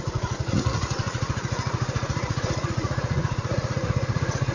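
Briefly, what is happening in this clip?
Small motorcycle engine running steadily while riding along a rough dirt track, with a few knocks from bumps.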